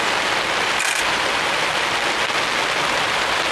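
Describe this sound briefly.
Steady rain falling, an even hiss. A few short sharp clicks cut through it.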